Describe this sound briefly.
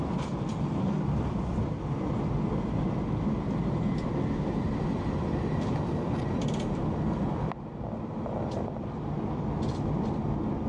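San Francisco Powell-Mason cable car running along its rails.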